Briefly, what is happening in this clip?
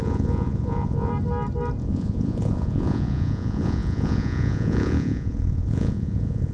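Motorcycles, cruisers and touring bikes, running past at low speed in a steady procession.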